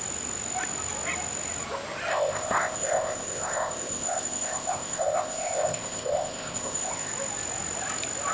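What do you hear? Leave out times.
Rural outdoor ambience.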